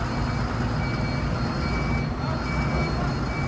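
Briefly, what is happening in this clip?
Heavy truck hauling an aircraft fuselage on a multi-axle road trailer.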